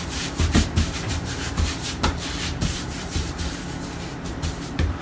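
A hand rubbing and spreading flour across a countertop: a series of soft, faint brushing strokes.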